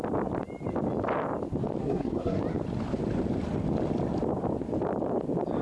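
Wind buffeting the microphone: a loud, rumbling, gusting noise that surges and dips, drowning out the distant landing airliner.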